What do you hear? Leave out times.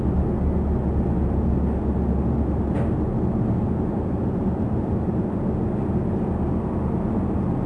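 Cabin sound of a 2009 New Flyer DE40LF diesel-electric hybrid bus moving slowly in traffic: its Cummins ISL diesel engine gives a steady low drone.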